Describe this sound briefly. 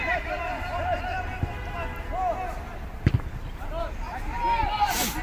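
Footballers' voices shouting and calling to one another across the pitch during play, with a few sharp knocks, such as the ball being kicked, in between.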